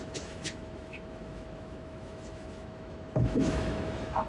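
Small clicks of objects being handled on a table, then a sharper knock a little over three seconds in, over a faint steady hum.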